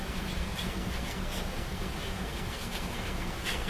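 Fine metal-tipped glue bottle scratching and ticking lightly against cardstock as glue is laid on, a scatter of faint scratches over a low steady hum.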